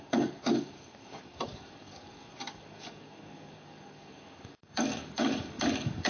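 Sharp knocks: three loud ones in quick succession, then a few fainter ones. After a lull comes an even run of knocks, about two and a half a second, near the end.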